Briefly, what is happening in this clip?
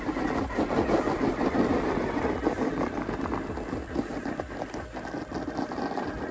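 A 12-wheel RC rock crawler driving, its drivetrain running steadily under a dense, irregular crackle of knocks and clatter.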